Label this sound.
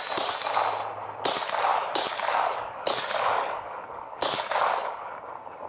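suppressed gun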